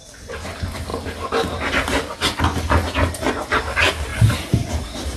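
A Rottweiler panting while it mouths a plush toy: a run of quick, irregular breaths that starts about half a second in.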